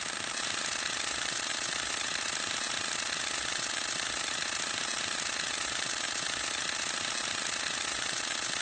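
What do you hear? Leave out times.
Canon EOS-1D X Mark II DSLR shooting a continuous high-speed burst: the mirror and shutter cycling in a rapid, even clatter with no break.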